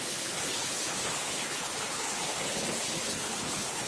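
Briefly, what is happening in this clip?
Electric high-pressure washer rinsing degreaser off a car, its motor and pump humming steadily under the hiss of the jet.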